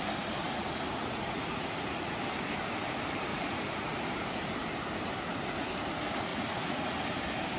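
Small waterfall pouring over stepped rock ledges into a shallow rocky stream: a steady, even rush of falling water.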